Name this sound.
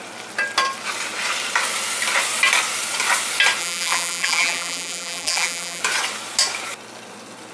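stirring pan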